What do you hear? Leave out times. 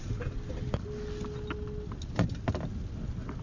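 Wind rumbling on the microphone aboard a small boat, with a few sharp knocks and clatters of crab-pot gear being handled.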